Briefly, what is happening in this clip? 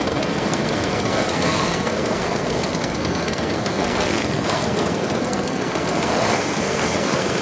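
A group of two-stroke mopeds running together at cruising pace, a dense, steady mix of engine buzz.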